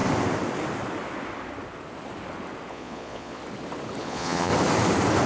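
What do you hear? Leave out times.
Small waves breaking and washing back over a shingle beach.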